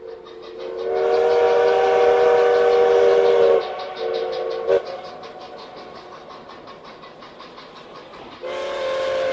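Steam locomotive whistle blowing a long chord of several tones, then a short second blast about four and a half seconds in, over steady rhythmic chuffing of the engine; the whistle sounds again near the end.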